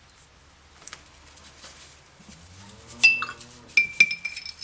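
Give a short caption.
Paintbrush clinking against a hard paint container as it picks up more paint.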